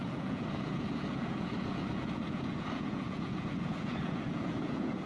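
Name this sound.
diesel locomotive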